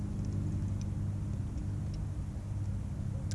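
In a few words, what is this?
boat motor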